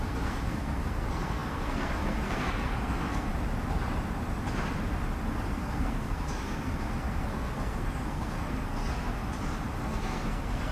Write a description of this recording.
one minute for this corner - ob železnici 30